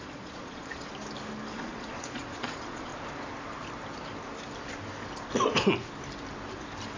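Wooden stick stirring sodium hydroxide developer solution in a shallow plastic tray: faint liquid swishing and dripping. About five and a half seconds in, a brief loud vocal noise, like a throat-clear, stands out above it.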